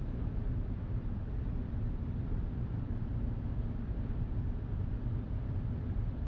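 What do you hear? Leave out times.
Steady low rumble of tyre and engine noise inside a Suzuki Hustler kei car cruising at expressway speed through a tunnel. The car has a 660 cc three-cylinder engine.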